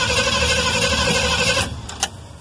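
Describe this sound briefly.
An old GM pickup's engine idling, heard from inside the cab.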